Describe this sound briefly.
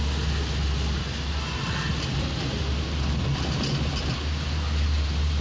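Road traffic: a steady low rumble of motor vehicles, with a few short knocks.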